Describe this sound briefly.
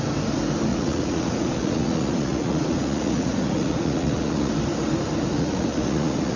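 Gravity-fed compressed-air paint spray gun hissing steadily as red paint is sprayed onto a car body, over a steady low hum.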